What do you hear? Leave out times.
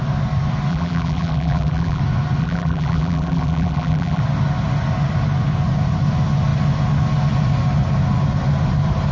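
Diesel locomotives at the head of an approaching Union Pacific stack train: a steady low engine rumble with a few steady whining tones above it, growing gradually louder as the train nears.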